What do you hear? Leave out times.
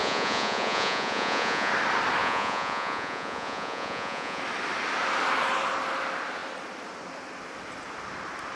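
Boeing 787-9's twin turbofan engines at climb-out thrust.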